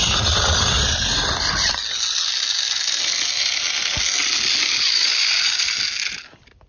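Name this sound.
toy train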